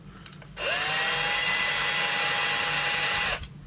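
Ryobi cordless drill spinning a small chamfer bit against the end of a rod, cutting well. The whine rises as the motor spins up about a second in, holds steady for nearly three seconds, then stops shortly before the end.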